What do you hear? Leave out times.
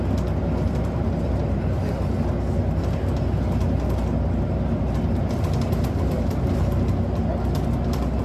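Scania CN94UB Omnicity single-decker bus heard from inside the passenger saloon while under way: a steady engine and road drone with scattered light clicks and rattles.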